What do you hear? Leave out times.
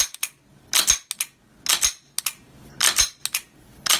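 Glock pistol with a Johnny Glocks custom competition trigger being dry-fired.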